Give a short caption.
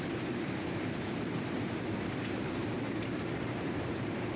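Steady low roar of ocean surf reverberating among coastal rocks, even and unbroken, with a few faint clicks over it.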